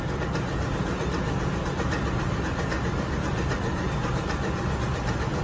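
Steady low drone of running machinery, the background noise of a ship's engine-room workshop.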